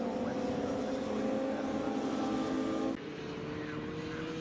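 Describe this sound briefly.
Engines of 400cc production racing motorcycles running at high revs through corners, their pitch rising and falling as they accelerate and pass.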